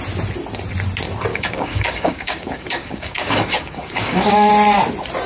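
Newborn goat kid sucking milk, making small wet clicks two or three times a second. A short, steady bleat comes about four and a half seconds in.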